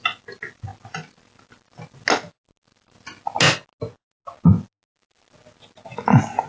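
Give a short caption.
Irregular clicks and knocks of a small circuit board being handled and clamped into a plastic PCB holder on a workbench.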